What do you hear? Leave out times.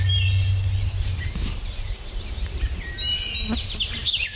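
Wild birds calling and singing.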